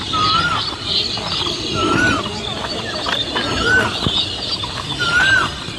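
Birds singing: one bird repeats a short whistled call that rises then falls, about every one and a half seconds, over a continuous chorus of higher chirping from other birds.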